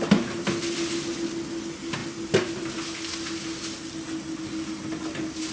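Two sharp knocks about two seconds apart, over a steady low hum.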